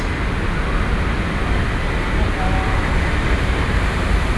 XinShou Park, Taipei City - Sitting in the park
Sitting in the park, Environmental sounds, Motorcycle sound, Traffic Sound, Binaural recordings, Zoom H4n+ Soundman OKM II
6 February 2014, ~18:00